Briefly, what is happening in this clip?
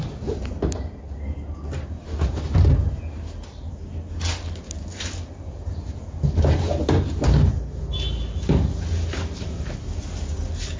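Scattered knocks and bumps from mopping with a string mop on a tiled floor, at irregular intervals.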